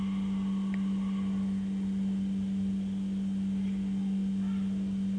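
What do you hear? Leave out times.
A steady low-pitched hum on one unchanging tone.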